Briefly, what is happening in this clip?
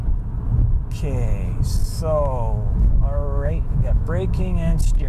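Steady low road and engine rumble inside an Infiniti G37's cabin while driving at moderate speed, the VQ-series V6 running under light load.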